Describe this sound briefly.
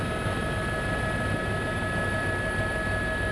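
Helicopter in cruising flight heard from inside the cabin: a loud, steady engine and rotor noise with several constant whining tones held over it.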